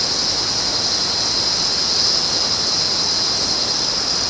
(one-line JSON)
{"title": "Serinha - Small wood in the Brazilian countryside, insects and birds", "date": "2018-03-10 16:00:00", "description": "Close to the small village of Serinha, during the day, some insects, a few birds, the river far away in background and sometimes light voices (far away).\nRecorded with a MS Schoeps in a CINELA Windscreen\nSound Ref: BR-180310T03\nGPS: -22.388273, -44.552840", "latitude": "-22.39", "longitude": "-44.55", "altitude": "843", "timezone": "America/Sao_Paulo"}